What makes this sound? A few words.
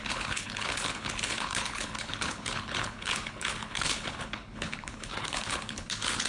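clicking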